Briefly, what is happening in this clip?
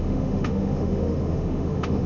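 Ponsse forestry harvester's diesel engine running steadily, heard from inside the cab.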